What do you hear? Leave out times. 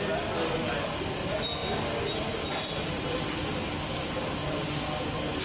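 Steady hiss and hum of running process equipment, with faint voices in the background and a few short clicks of handling.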